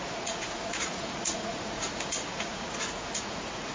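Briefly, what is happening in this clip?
Irregular light clicks and taps from a parrotlet moving about its wire cage.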